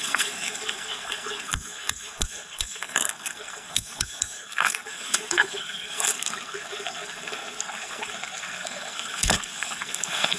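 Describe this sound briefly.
Hammer striking a steel chisel to split a layered rock slab, sharp metallic taps coming in quick runs of several, with scraping of rock and pebbles as the pieces are shifted. A shallow stream trickles steadily over the stones underneath.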